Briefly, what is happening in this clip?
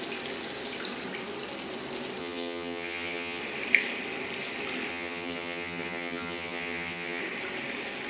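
Shower running steadily, water streaming down onto a person.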